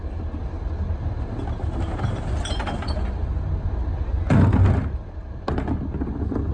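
Garbage truck engine running steadily while glass clinks and breaks, with a loud crash about four and a half seconds in.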